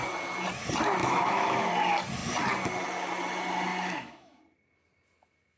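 Immersion (stick) blender running in a glass jar of thick, freshly emulsified mayonnaise, the motor working as the mayonnaise stiffens; it cuts off suddenly about three and a half seconds in.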